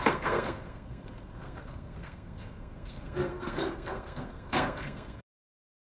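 Cardboard packaging scraping and rustling, with a few sharp knocks, as a steel Mini boot floor panel is worked out of its box. The sound cuts off abruptly near the end.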